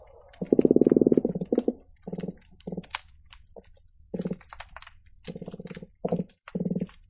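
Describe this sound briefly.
Croakers calling underwater, heard through a hydrophone.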